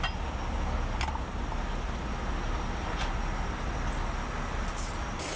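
Steady low rumble of a heavy tow truck's diesel engine idling, with a few sharp clicks.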